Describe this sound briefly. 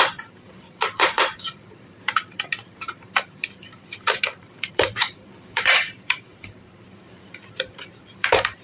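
Irregular sharp clicks and taps of a small plastic toy camera being handled: fingertips and nails on its hollow plastic shell and its parts pressed, sometimes in quick clusters of two or three.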